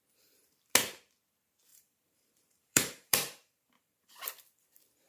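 Orange plastic screw cap being put on and twisted shut on a plastic pickle jar, sealing it. There are sharp crackling plastic clicks: one about half a second in, two close together about two and a half seconds in, and a softer one a little later.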